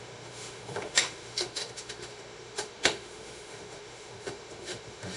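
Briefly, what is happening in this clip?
Light metal clicks and clinks as a jaw is fitted to a four-jaw woodturning chuck and its screw is worked with a T-handle hex key. They come in small clusters.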